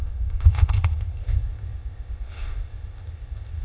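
Computer keyboard keys clicking in a short run about a second in, over a steady low electrical hum, with a brief hiss about two and a half seconds in.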